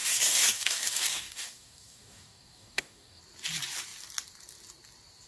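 Footsteps crunching through dry fallen leaves for about two seconds, then quiet apart from one sharp click a little past the middle and a couple of faint knocks.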